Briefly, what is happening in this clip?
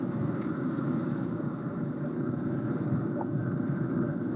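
Steady mechanical hum of a Pit Boss pellet grill's fan running, with faint crackling from sizzling bacon and scattered light clicks of metal tongs on the wire rack as the strips are flipped.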